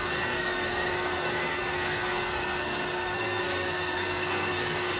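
Automatic car wash machinery running: a steady drone with a few held tones.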